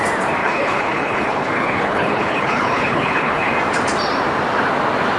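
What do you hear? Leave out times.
Steady outdoor background noise with three brief, very high-pitched bird chirps and faint distant birdsong over it.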